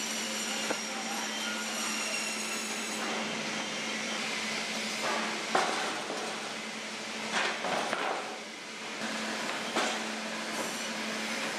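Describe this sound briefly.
Machinery noise in a frozen-tuna processing plant: a steady machine hum under repeated knocks and clatter of hard objects.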